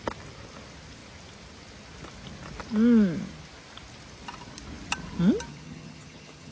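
Steady patter of rain, with a person humming a pleased 'mm' while chewing about two and a half seconds in and again, shorter, a couple of seconds later, and a few faint clicks.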